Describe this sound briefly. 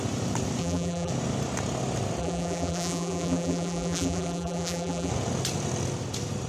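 Engines of a line of ATVs (quad bikes) running as they ride off along the road, a steady low rumble.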